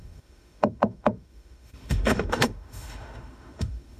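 Hand knocks and clunks on a car's interior dashboard and glove compartment: three sharp taps in quick succession about a second in, a heavier cluster of clunks around two seconds as the glove box is worked open, and one more knock near the end.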